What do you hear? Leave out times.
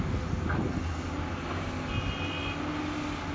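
Diesel engines of several Hyundai R220LC-9S crawler excavators running steadily under load while digging.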